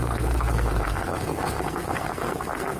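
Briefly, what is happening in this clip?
Pork sinigang soup at a rolling boil in a metal pot: a dense, steady bubbling and popping.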